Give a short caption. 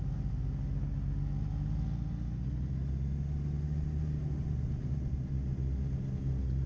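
Kawasaki sport bike's inline-four engine heard from onboard at low road speed.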